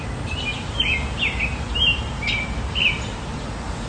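A small bird chirping outdoors: a run of about seven short, high chirps over the first three seconds, over a low steady background noise.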